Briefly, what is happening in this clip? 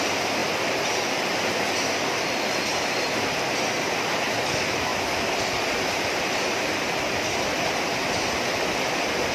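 River water rushing steadily over rocks and shallow rapids.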